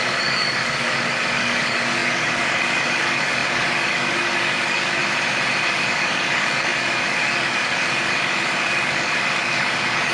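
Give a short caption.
Countertop food processor: a few clicks.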